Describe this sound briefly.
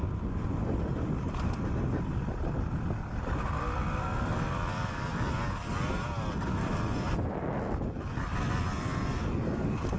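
Kawasaki KX250 motocross bike engine running hard under throttle, its pitch rising and falling as the throttle opens and closes.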